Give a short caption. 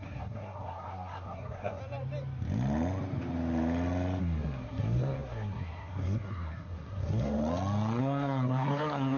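Off-road 4x4 jeep engine running steadily and revving up and down on a muddy stream-crossing track.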